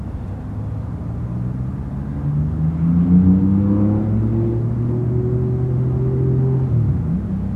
Fort Calgary Park ambience
city sounds heard in Fort Calgary Park
Alberta, Canada